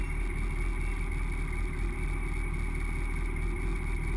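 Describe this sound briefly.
Yamaha R1's inline-four motorcycle engine heard from the bike's onboard camera. The engine note rises.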